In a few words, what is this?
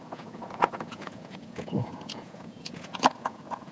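screwdriver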